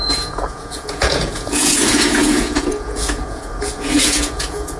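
Hot air rework station running with a steady low hum while metal tweezers tap and clink against small surface-mount components on a silicone mat. The loudest clatter is about two seconds in, with another near four seconds.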